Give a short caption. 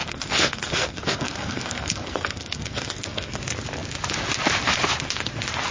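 Wood campfire crackling.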